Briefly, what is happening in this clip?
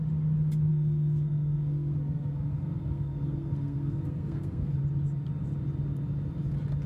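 Cabin noise of an Airbus A319-113 rolling along the runway after landing.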